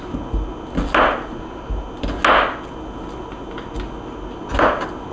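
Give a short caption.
Chef's knife chopping a microwaved potato into chunks on a cutting board: about five sharp knocks of the blade against the board, unevenly spaced.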